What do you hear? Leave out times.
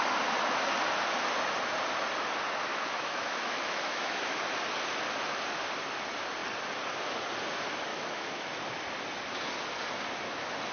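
Boeing 777-212 jet airliner on final approach, its engines a steady distant rushing roar.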